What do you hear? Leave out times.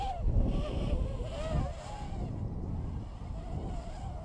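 Tyrant S drone's propellers whining overhead, the pitch wavering up and down with the throttle.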